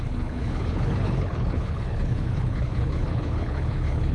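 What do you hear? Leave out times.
Off-road 4x4's engine running at low revs as it crawls up a muddy trail: a steady low rumble that rises and falls a little with the throttle.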